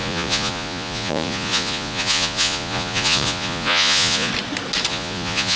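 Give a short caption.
Computer mouse clicks, over a dozen sharp clicks at irregular intervals.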